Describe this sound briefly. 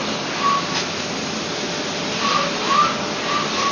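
An instant noodle processing line running, with a steady machinery din and a faint held tone.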